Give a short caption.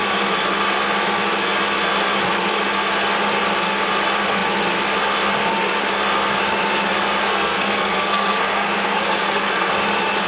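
A boat's engine running steadily at speed, a constant drone over a steady hiss of water rushing past the hull.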